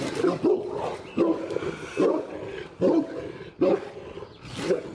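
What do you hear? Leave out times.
Boerboels (South African mastiffs) barking at a person across a chain-link fence.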